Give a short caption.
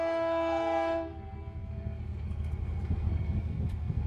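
Diesel freight locomotive's multi-note air horn sounding the grade-crossing signal.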